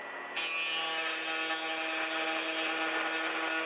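Table-mounted router with a 5/32-inch bit running at speed, then about half a second in the bit bites into the end of a plywood drawer front and cuts a groove. The cut is louder and steady with a whine over it. This is the first, half-depth pass of a two-pass cut.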